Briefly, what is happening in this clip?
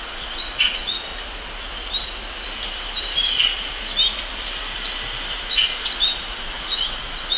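Outdoor feeder-garden ambience: a steady high-pitched hum with many short bird chirps repeating over it, and a few sharp taps scattered through.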